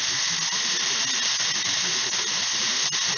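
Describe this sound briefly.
Chicken pieces deep-frying in a pot of hot oil: a steady sizzling hiss with frequent small crackles and pops.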